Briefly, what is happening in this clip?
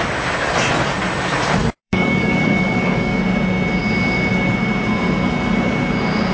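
Automated sack-palletizing machinery running: a steady mechanical din from conveyors and the stacking gripper, with scattered clanks and hisses.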